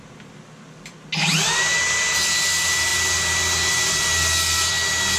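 Kobalt 24V brushless 7¼-inch compact sliding miter saw switched on about a second in. Its motor and blade spin up with a quickly rising whine, then run steadily at full speed with a high whine.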